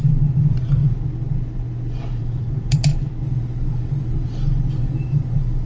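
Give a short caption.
Computer mouse clicking.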